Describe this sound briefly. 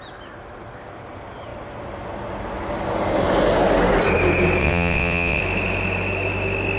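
Birds chirping in short bursts over a quiet steady background.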